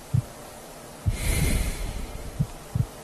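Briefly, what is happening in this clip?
Slow heartbeat.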